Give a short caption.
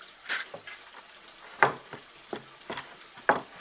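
Scattered knocks and taps of hand work on wood.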